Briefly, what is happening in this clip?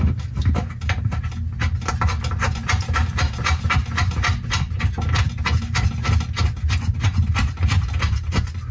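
Small metallic clicks, ticks and scrapes as transmission pan bolts are threaded in by hand on an Allison 1000 transmission pan.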